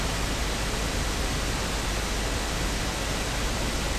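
Steady hiss of background noise on an open microphone, even and unchanging with a low rumble underneath and a faint high tone.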